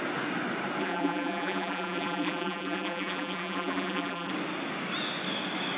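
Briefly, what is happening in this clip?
Steady outdoor background hum.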